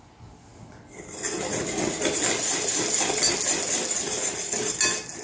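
Wire whisk beating cake batter in a glass mixing bowl, the wires rattling and scraping against the glass as oil is drizzled in. The whisking starts about a second in, with a sharp clink near the end.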